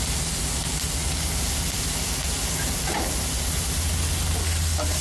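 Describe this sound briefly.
Pork, onion, garlic, ginger and tomato sizzling steadily in a hot wok, stirred with a wooden spatula that scrapes and knocks against the pan now and then.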